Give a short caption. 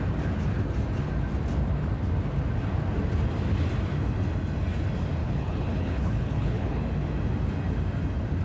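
Double-stack intermodal freight train's container well cars rolling past: a loud, steady rumble of steel wheels on the rails, with occasional clacks.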